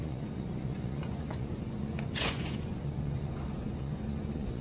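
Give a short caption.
Metal shopping cart rolling over a hard store floor: a steady low rumble.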